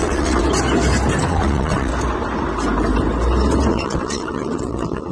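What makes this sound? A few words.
diesel engine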